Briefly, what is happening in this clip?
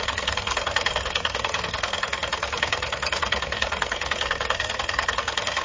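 Small model Stirling engine running steadily on a methylated-spirits burner, its piston and flywheel linkage clattering in a fast, even rhythm.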